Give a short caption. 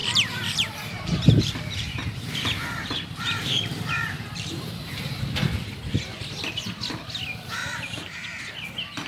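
Birds chirping and calling throughout, with crow-like cawing among them.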